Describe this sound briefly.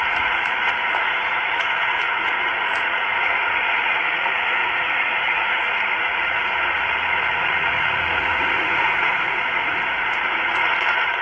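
Super Star 2000 CB radio receiving band static through its speaker, a steady hiss as the channel selector is turned down through the channels.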